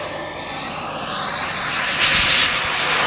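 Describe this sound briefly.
Gas-turbine engine of a CARF Mephisto model jet whining and rushing as it flies by. The sound fades early on as the jet moves away.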